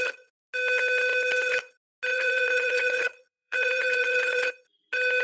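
Simulated piezo buzzer driven by an Arduino's tone() function at 500 Hz, giving a steady buzzy beep. It sounds in stretches of about a second and cuts out briefly four times, as the simulated gas-sensor reading crosses the LPG alarm threshold.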